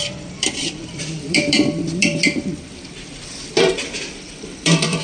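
Metal dishes and utensils clinking, with several irregular sharp clinks and a quieter gap midway, over a steady low hum.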